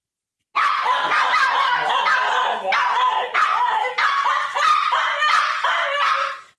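Small dog yelping and whining excitedly: two short barks, a pause, then a long unbroken run of high, wavering yips and whines that breaks off briefly near the end and starts again.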